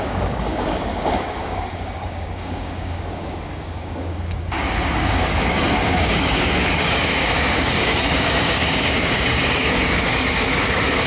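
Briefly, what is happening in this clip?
Thameslink Class 700 electric trains running through the station. First a loud passage with a rapid, even clatter of wheels over the rail joints, which eases off.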